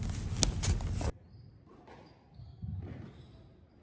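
Squash ball being played in a rally: two sharp knocks close together, under a second in, over faint hall noise. After about a second and a half the sound cuts out to silence.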